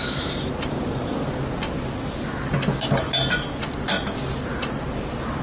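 Metal kitchen utensils knocking against a steel bowl and strainer: a brief scrape at the start, then a quick cluster of light clinks and taps around the middle and one more clink shortly after.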